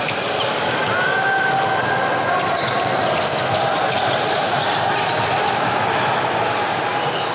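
Basketball dribbled on a hardwood gym floor, a run of sharp bounces over the steady murmur of spectators' voices in the echoing gym.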